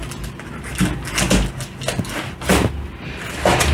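Cardboard box in clear plastic wrap being handled: soft rustling, with a few small taps and scrapes at irregular moments.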